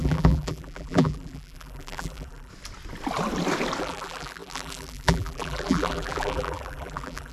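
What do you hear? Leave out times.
Hollow knocks and bumps of a plastic bin being hauled onto a plastic kayak and set on its bow. In a few stretches there is a swishing rustle of reeds and water as the kayak is handled.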